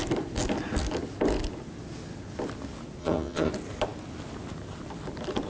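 Light clicks and ticks of a hand driver tightening the screws of a refrigerator's top door hinge: a cluster of clicks in the first second and a half, then a few scattered clicks.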